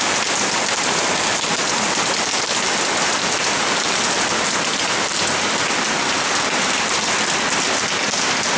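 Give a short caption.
Steady rain falling on potted plants and wet ground: a constant hiss with many small, sharp drop hits.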